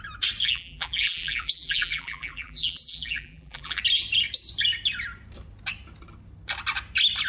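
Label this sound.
budgerigar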